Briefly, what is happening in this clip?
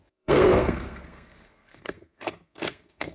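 Rifle shots fired from a bench rest.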